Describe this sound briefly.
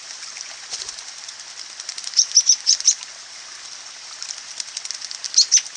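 American robins bathing in a shallow rocky stream: several short bursts of wing-flapping and splashing.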